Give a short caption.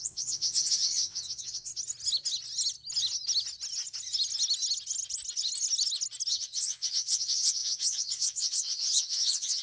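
Sunbird lure call: an almost unbroken stream of rapid, high-pitched chirps and twitters with only brief pauses. It is a recording played to attract sunbirds.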